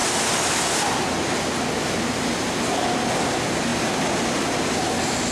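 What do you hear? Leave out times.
A 27.5-ton Trumpf TC500R CNC turret punch press punching sheet metal, its strokes running together into a loud, continuous mechanical clatter. Brief bursts of hiss come a few times.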